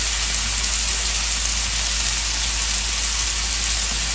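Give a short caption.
Beef chuck roast searing in hot oil in a cast-iron Dutch oven: a steady sizzle that builds a little louder as the meat sears.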